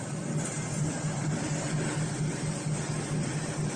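Chain link fence weaving machine running with a steady mechanical noise and a regular low pulse, a few times a second.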